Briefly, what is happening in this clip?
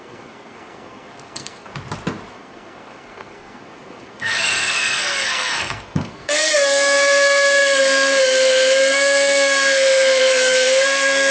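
Cordless electric screwdriver driving screws into a two-stroke carburetor in two short runs, its motor pitch dropping as each screw seats, between light clicks of small metal parts being handled.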